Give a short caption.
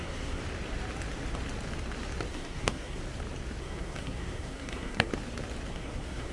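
Steady rain falling on wet pavement, an even hiss over a low rumble, with scattered sharp drips and taps.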